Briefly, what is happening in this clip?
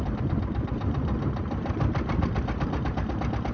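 Small wooden fishing boat's inboard engine running steadily with a rapid, even knocking beat, over a wash of wind and sea noise.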